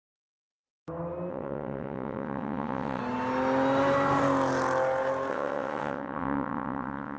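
Audi S4 B8's 3.0-litre supercharged V6, fitted with an aftermarket exhaust, accelerating hard past: after about a second of silence the engine note climbs, is loudest as the car goes by, then drops in pitch and fades as it pulls away.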